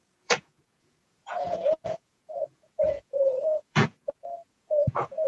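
A bird cooing in a run of short, slightly wavering phrases, interspersed with a few sharp clicks.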